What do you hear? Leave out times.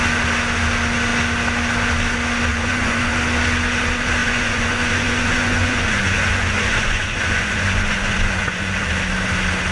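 Suzuki GSX-R1000's inline-four engine running at a steady speed while the bike cruises, with steady wind noise over the helmet microphone.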